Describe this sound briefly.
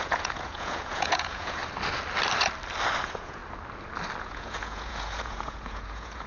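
Dry fallen leaves and grass on the forest floor rustling and crackling under a gloved hand.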